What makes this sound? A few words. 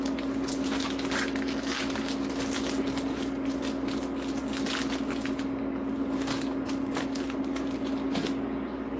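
candy wrapper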